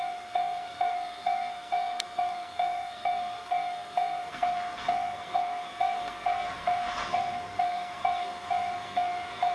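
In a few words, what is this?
level crossing bell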